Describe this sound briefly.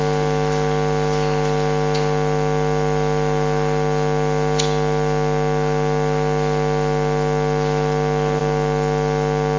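Steady electrical hum with a buzzy stack of overtones, unchanging throughout.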